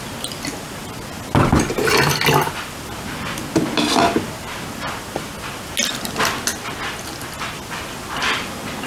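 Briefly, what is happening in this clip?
Water pouring from a glass measuring cup through a plastic funnel into plastic bottles, trickling and dripping in spells.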